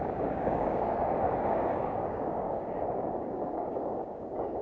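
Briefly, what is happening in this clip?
Wind buffeting the microphone of an action camera on a moving bicycle.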